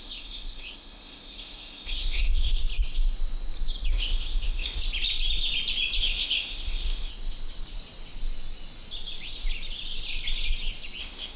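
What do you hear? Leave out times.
Natural outdoor ambience: a steady high-pitched insect drone.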